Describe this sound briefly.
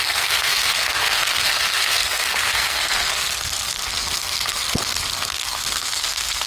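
Thick marbled beef steak searing in an iron skillet over a wood fire: a loud, steady sizzle as its fat renders and spits, with a few sharp pops.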